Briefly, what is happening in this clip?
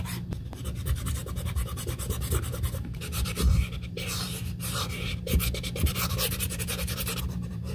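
Sandpaper rubbed in quick back-and-forth strokes along the edge of a leather handbag, a dry scratchy rasp. The damaged edge coating is being sanded smooth before fresh edge paint goes on. A steady low hum runs underneath.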